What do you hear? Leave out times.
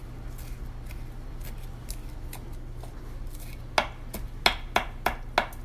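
Chef's knife chopping parsley and yellow hot pepper on a wooden cutting board.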